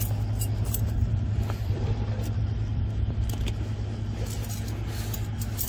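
Small clicks and clinks of ring-handled metal scissors handled against rock, over a steady low mechanical hum. A sharper click comes about five and a half seconds in.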